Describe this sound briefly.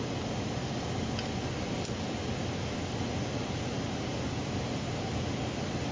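Air handler's blower running with the access panel off: a steady rush of air over a low hum.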